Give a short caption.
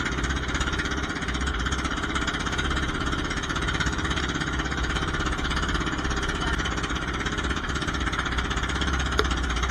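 Outrigger fishing boat's engine running steadily under way, a rough, even chugging.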